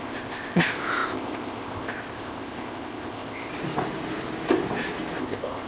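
A steady low hiss with a few faint gulps and handling sounds as eggnog is drunk from a carton.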